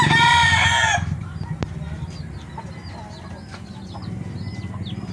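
A rooster crowing once, a call of about a second right at the start that bends down at its end. A single sharp click follows, then faint high chirps over a low steady hum.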